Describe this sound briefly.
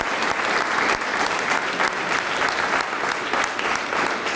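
Audience applauding, a dense patter of many people clapping that slowly dies down.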